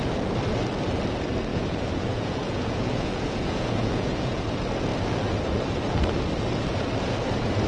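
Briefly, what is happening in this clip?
Drone's motors and propellers whirring, heard through its onboard camera's microphone, with wind buffeting the microphone in a heavy, gusty rumble.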